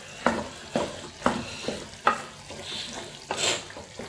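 Wooden spoon stirring minced meat in an aluminium pan, knocking against the pan about five times at roughly half-second intervals in the first half, with a faint sizzle of the meat frying.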